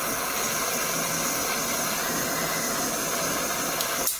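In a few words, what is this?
blowtorch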